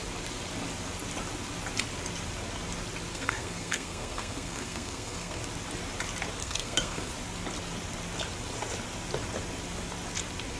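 Pork belly sizzling on a flat griddle: a steady frying hiss with scattered small clicks and pops.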